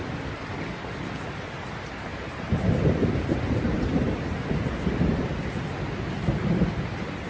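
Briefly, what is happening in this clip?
Steady rain hissing.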